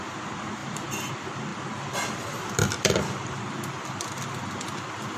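Opening a small sauce packet with scissors and fingers at a table: a brief cluster of clinks of metal against a plate about two and a half seconds in, then light crinkling of the packet, over a steady low hum.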